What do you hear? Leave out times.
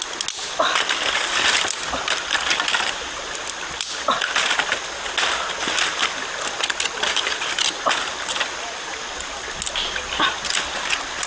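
A shallow rocky stream runs steadily.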